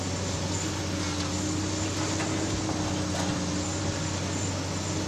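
Komatsu PC200 hydraulic excavator's diesel engine running steadily under load, a low even hum, as the machine swings a loaded bucket of soil over to a dump truck.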